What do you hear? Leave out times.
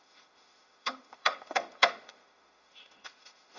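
Metal clanks and clicks of a mini bulldozer's slackened metal track and drive sprocket being worked by hand to get the track off.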